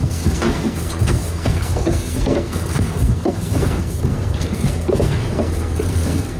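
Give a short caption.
Detachable gondola cabins rolling through the lift terminal: a steady low machine hum with irregular clacks and knocks as the cabins move along the station's rails and rollers.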